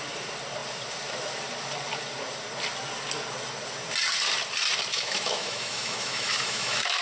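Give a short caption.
Ice cubes clattering and clinking into a plastic blender jug, amid knocks and clinks of cafe utensils.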